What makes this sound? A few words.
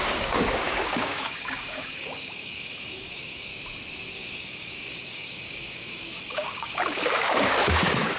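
water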